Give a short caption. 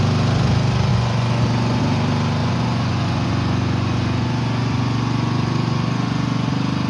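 Small engine of an AGT Industrial L12R mini excavator idling steadily, with no revving.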